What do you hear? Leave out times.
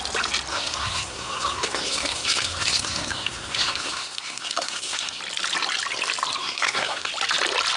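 Water poured from a ladle into an aluminium basin, splashing and sloshing as a large beluga fish head is rinsed by hand and lifted out dripping.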